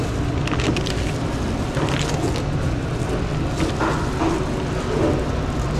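Steady low rumble of sandwich-shop background noise, with scattered brief rustles and light clicks from handling behind the counter.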